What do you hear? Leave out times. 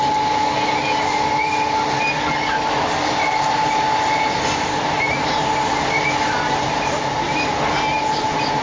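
Cabin running noise of a Class 318 electric multiple unit.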